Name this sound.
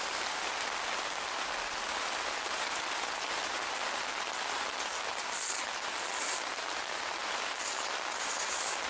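rain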